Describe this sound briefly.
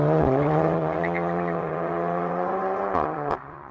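Tuned Volkswagen Golf 7 R's turbocharged 2.0-litre four-cylinder pulling hard through the gears: the exhaust note climbs, drops sharply at each shift and climbs again, several times over.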